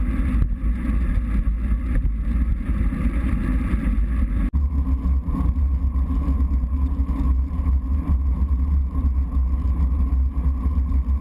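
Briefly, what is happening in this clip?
Steady wind buffeting and road rumble from a racing bicycle on a wet road, heard through a GoPro's sealed waterproof housing.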